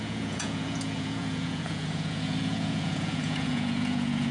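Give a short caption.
Hot oil sizzling faintly in a wok while battered fried shrimp are lifted out with chopsticks.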